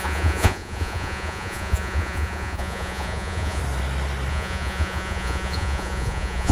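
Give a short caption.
Heavy diesel earthmoving machinery running.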